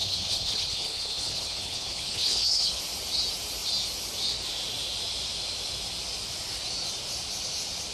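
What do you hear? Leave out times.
Steady high-pitched chorus of insects.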